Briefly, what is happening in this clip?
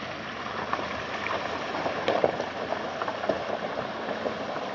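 Ford pickup truck driving through a shallow river ford, with water rushing and splashing around its tyres.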